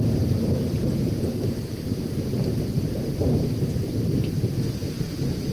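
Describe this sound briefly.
Rolling thunder.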